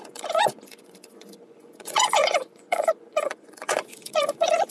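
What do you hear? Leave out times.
Gloved hands handling and screwing together a small plastic LED lamp.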